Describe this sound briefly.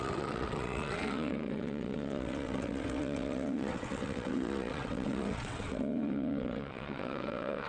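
The two-stroke engine of a KTM 300 EXC enduro motorcycle being ridden off-road. Its pitch rises and falls again and again with the throttle.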